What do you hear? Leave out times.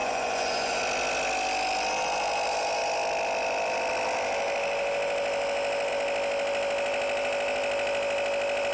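12 V mini tyre-inflator air compressor running steadily while it pumps up a motorbike tyre, with a strong, even mid-pitched tone.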